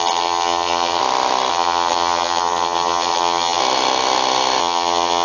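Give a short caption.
WORX WU326P 1010 W corded rotary hammer drilling into a block of stone in hammer-drill mode, its motor running steadily under load the whole time. The bit draws itself into the stone under light one-handed pressure.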